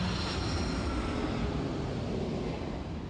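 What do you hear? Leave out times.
Steady rumble of road traffic, cars and motorbikes.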